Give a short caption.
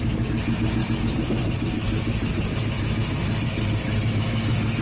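Ford Boss 302 small-block V8 idling steadily through its dual exhaust.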